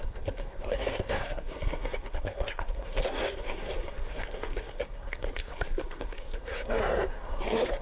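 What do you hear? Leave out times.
Close-miked chewing and biting of spicy noodles and rice, a steady stream of small wet mouth clicks.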